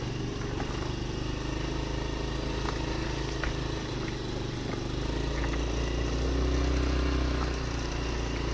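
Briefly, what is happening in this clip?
Car engine running as it creeps over a rutted dirt road, mixed with a motorcycle engine.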